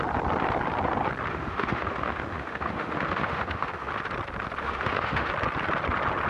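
Wind rushing and buffeting over the microphone, a steady choppy rush.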